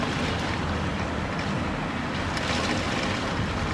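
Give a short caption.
Torrential wind-driven rain pouring down in a windstorm, a steady, unbroken rush.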